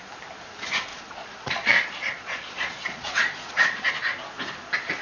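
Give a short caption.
Schipperke dogs play-wrestling, giving short high-pitched whines and squeaks in quick, irregular succession, with brief scuffling sounds between them.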